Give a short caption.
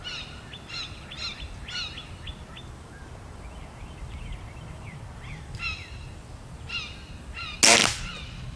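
Birds chirping in short repeated phrases.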